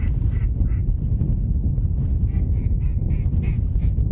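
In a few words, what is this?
duck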